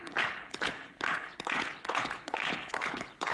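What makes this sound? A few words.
clapping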